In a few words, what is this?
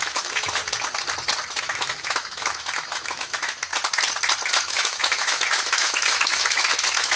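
applause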